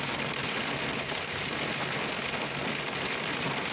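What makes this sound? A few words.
rain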